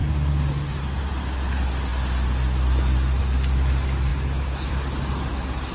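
Low steady mechanical hum, like a motor running, easing off a little after about five seconds.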